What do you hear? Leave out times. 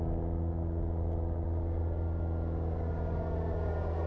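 Kingtech K80G2 turbine of a model MB-339 jet passing low overhead.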